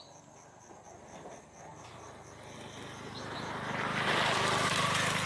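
A motor vehicle draws near, its engine and road noise swelling to a peak about three and a half to four and a half seconds in. Faint, regular insect chirping is heard before it.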